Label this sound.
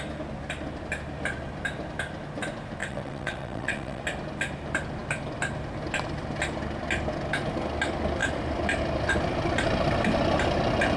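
diesel locomotive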